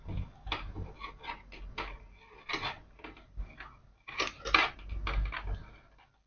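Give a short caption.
Roll of insulating tape being pulled off and wound around a wire joint.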